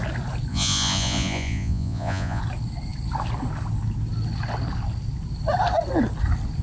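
Water being poured and sloshed out of a container holding freshly caught fish, with a short splashing pour about half a second in, then quieter sloshing.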